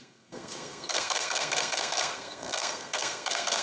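Several camera shutters firing in quick, overlapping bursts, starting about a second in, with a short pause around the middle.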